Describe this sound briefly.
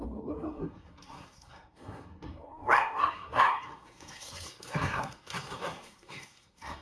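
Small dog barking over and over in short, sharp barks and yips.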